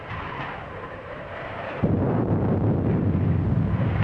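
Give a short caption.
An ape screaming offscreen.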